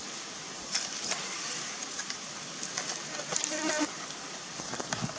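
Steady buzzing of insects, with scattered light knocks and rustles about a second in and again near the end as branches and a plastic laundry basket are handled.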